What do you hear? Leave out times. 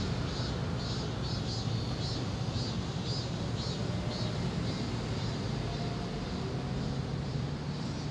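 Street traffic: a minivan driving away and a car passing, over a steady low rumble.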